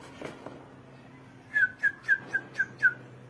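Six short whistled chirps in quick succession, each falling slightly in pitch, about four a second, starting a little before the middle.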